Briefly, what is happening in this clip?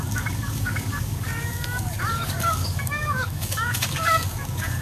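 Birds calling in a quick string of short chirping notes over the low, steady running of a car engine towing a ride-on mower by a strap.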